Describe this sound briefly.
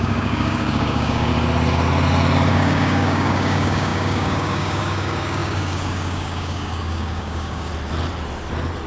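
Diesel engine of a 6x6 truck-trial truck working hard over rough ground.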